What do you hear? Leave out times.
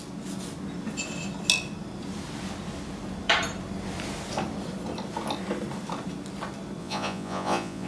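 Metal clicks and clinks of hand tools and the metal light-pod bracket being worked loose and handled, scattered and irregular.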